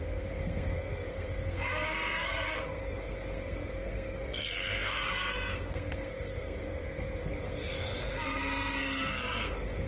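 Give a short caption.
Cattle mooing.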